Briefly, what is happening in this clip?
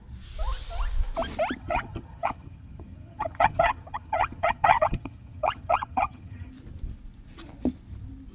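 Guinea pigs squeaking in runs of short, quick squeaks.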